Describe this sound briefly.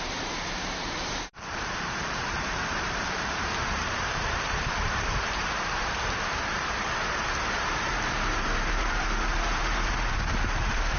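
Heavy rain falling steadily on wet ground and running water: a continuous hiss.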